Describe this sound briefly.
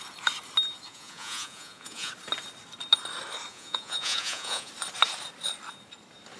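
Metal air start valve parts being handled and rubbed clean by hand.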